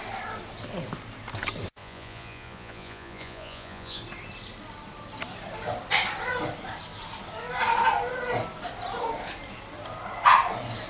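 A bulldog puppy whining and yelping in short bursts while squaring up to a cat, the loudest yelp near the end. Birds chirp faintly behind.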